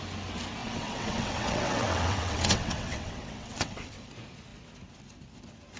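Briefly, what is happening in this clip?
Small screwdriver tightening the mounting screws of a Bluetooth MP3 module in a cassette player's metal panel: scattered sharp metal clicks and scrapes.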